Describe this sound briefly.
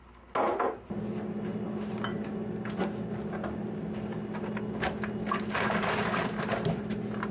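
Liquid poured into a drinking glass amid kitchen clinks and knocks.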